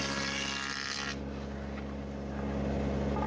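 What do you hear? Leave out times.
Spindle moulder running steadily, its cutter head biting into wooden boards fed along the fence in several passes.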